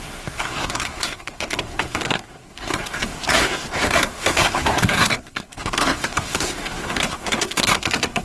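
Plastic dashboard trim around the radio of a 2000 Buick LeSabre being worked loose by hand: an irregular run of clicks, taps and rubbing of plastic on plastic.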